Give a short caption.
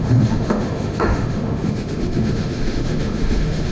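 Felt-tip markers scratching and rubbing on paper as two people colour in, faint and steady with short pauses between strokes. A few soft knocks.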